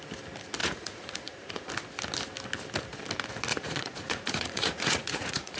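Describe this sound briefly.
Grey plastic courier mailer bag crinkling and rustling as it is cut open with scissors and pulled apart by hand, with many irregular small crackles.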